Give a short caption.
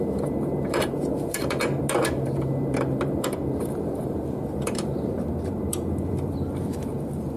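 Spanner working the chain adjuster nuts and studs at a motorcycle's rear axle: scattered light metal clicks and clinks.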